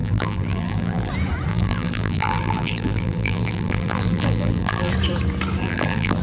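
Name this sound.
pickleball paddle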